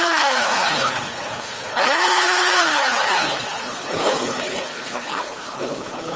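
Motorcycle engines revved in quick throttle blips, the pitch shooting up and then falling away, about four times; the loudest come near the start and about one and a half seconds in.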